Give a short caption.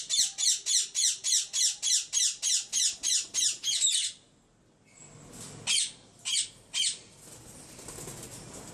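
Caged parrots screeching.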